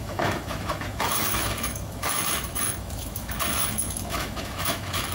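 Small metal screws rattling and clinking in a box as they are picked out by hand, in several short bursts.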